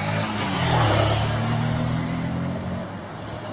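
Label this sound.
vehicle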